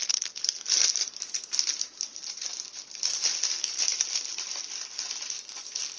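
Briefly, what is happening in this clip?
Dense crinkling, crackling noise made of many fine clicks.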